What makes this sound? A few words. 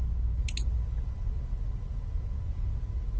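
computer mouse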